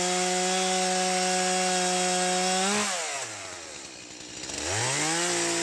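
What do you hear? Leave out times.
Stihl two-stroke chainsaw running at full throttle while cutting through a log, its pitch sagging a little under load.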